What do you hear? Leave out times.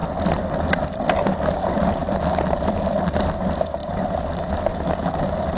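Mountain bike riding, heard through a bike-mounted camera: a steady rolling hum and rumble from the tyres with frequent sharp rattling clicks from the bike and camera mount over bumps.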